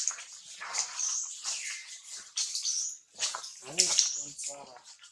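Macaques calling: a run of short, high-pitched squeaks, with a brief lower-pitched call about three and a half seconds in.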